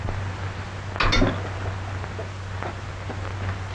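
A short double clink about a second in: a small hard object, glass or metal, is set down or tapped on a desktop. A steady low hum from the old soundtrack runs underneath.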